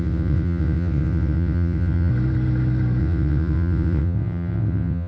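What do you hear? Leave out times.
Speedway sidecar's engine idling steadily, with a few brief throttle blips that lift the pitch and let it fall back.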